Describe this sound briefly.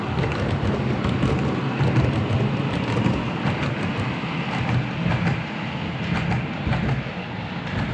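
00 gauge model train running on the track: a steady low motor hum with frequent clicking of the wheels over the rails.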